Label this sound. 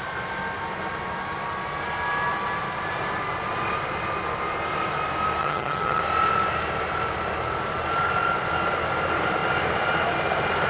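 helicopter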